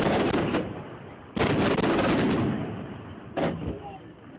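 Fireworks shells bursting one after another: sharp cracks at the start, a big boom about one and a half seconds in whose noise lasts about a second, then a shorter bang and another burst near the end.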